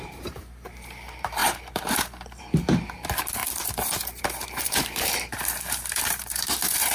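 Packaging of a trading-card mega box being torn open and handled: plastic wrap and cardboard crinkling and tearing, with scattered clicks that turn into dense, irregular crackling about three seconds in. A dull knock comes near the middle.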